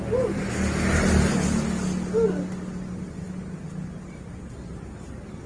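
A vehicle passing by, its sound swelling and fading over about three seconds, with two short mewing calls from a cat about two seconds apart.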